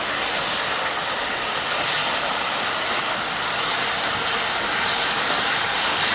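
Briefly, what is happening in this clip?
Steam locomotive hauling a train of coaches past, growing steadily louder as it comes nearer, with a steady hiss and repeated clicks from the passing wheels.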